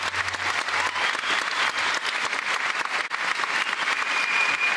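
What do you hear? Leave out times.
Concert audience applauding steadily.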